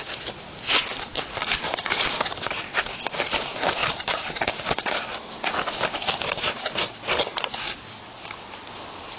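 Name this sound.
clicks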